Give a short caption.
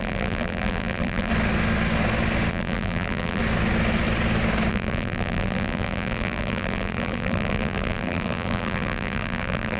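Ambulance helicopter running on the ground with its rotor turning, a steady, loud rotor and turbine noise with a high-pitched whine held at one pitch throughout.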